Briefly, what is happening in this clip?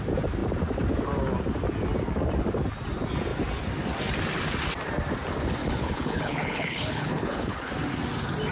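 Wind buffeting the microphone.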